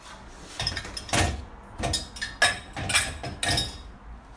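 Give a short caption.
Dishes and glassware clinking and knocking against the dishwasher's wire racks as they are moved and arranged by hand.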